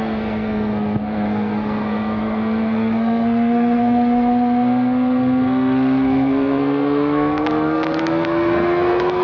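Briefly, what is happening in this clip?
Suzuki GSX-R sportbike's inline-four engine through an aftermarket Werx exhaust, running hard at track pace. The revs rise and fall in long sweeps.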